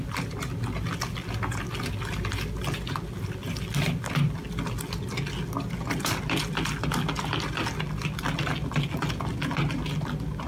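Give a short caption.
Hand whisk beating powdered whipped-cream mix into milk in a plastic bowl: a fast, uneven run of light clicks and taps as the wires knock against the bowl, a few sharper knocks among them, over a low steady hum.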